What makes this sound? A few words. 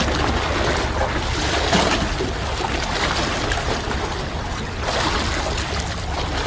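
waves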